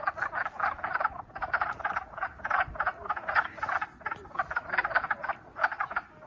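A chorus of wood frogs calling, many short calls overlapping at several a second.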